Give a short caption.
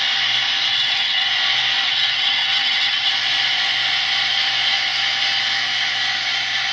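Sound-equipped model of a WDG-4 diesel locomotive, its recorded engine sound running steadily.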